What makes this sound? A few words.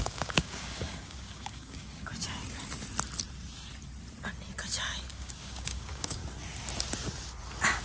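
undergrowth rustling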